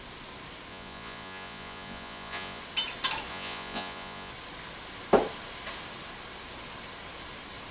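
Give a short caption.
Spice jars clicking against one another and the kitchen counter as they are picked through, with one sharper knock of a jar set down, over low room tone.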